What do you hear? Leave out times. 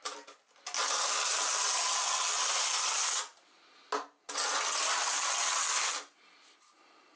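Notched trowel scraping across the back of a porcelain tile, combing mortar into ridges.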